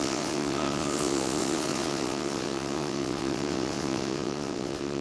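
Go-karts running laps on an indoor track: a steady, loud mechanical drone.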